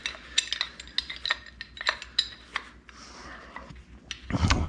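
Scattered small metallic clicks and clinks of hand tools being handled, with a louder clatter shortly before the end.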